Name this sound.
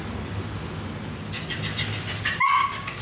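dog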